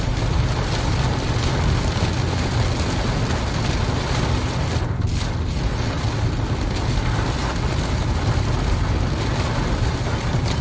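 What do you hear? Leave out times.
Steady noise inside a car's cabin on an expressway in a heavy downpour: a low road and engine rumble under an even hiss of rain beating on the car and wet tyres on a flooded road.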